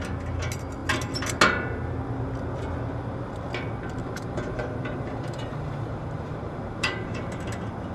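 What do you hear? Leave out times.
Vice grips working a stubborn nut on an air-conditioner condenser fan blade hub: a handful of sharp metal clicks and knocks.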